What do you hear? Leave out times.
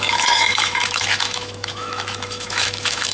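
Langoustine shells being cracked and peeled apart by hand over an enamel tray.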